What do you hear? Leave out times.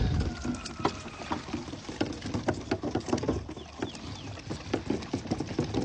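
Goat kids crowding a bottle-feeding rack, with many quick sucking, slurping and jostling noises.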